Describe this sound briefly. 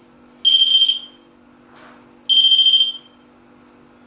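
REM pod sounding its alarm.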